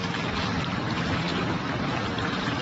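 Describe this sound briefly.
Water sloshing and lapping against the hull of a small boat under way, steady throughout, with a low steady hum underneath.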